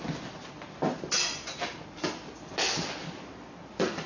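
A Scottish Fold cat jumping onto a leather sofa and scrambling about on its cushions: a run of about five sharp thumps and scuffing rustles, the loudest about one and a half seconds in.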